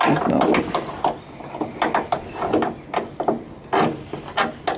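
Irregular clicks and knocks of metal and plastic parts handled while a bonnet gas strut and its bracket are fitted under a car's bonnet, with some rubbing between them.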